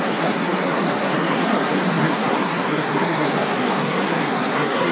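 Steady, even rush of creek water flowing over rocks.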